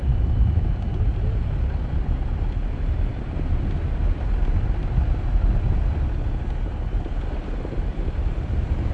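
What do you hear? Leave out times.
2023 Jeep Gladiator driving off-road over snow.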